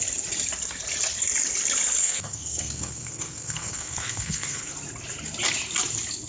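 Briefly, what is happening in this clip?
Water from a garden hose pouring and splashing onto live spiny lobsters in an aluminium steamer pot: a steady rushing hiss with scattered knocks.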